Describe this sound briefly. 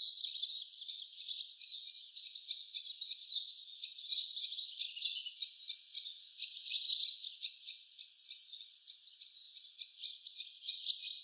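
Birds chirping in a dense, steady chorus, all high-pitched.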